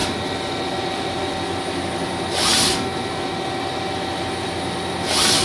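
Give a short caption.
Mimaki 3042 HG UV-LED flatbed printer printing.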